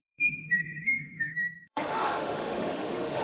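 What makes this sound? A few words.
whistle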